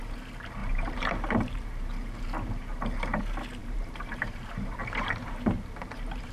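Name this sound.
kayak paddle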